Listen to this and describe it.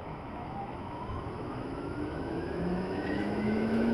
Sound effects > Vehicles
Tram00050664TramDeparting
Tram departing from a nearby stop. Recorded during the winter in an urban environment. Recorded at Tampere, Hervanta. The recording was done using the Rode VideoMic.
field-recording, transportation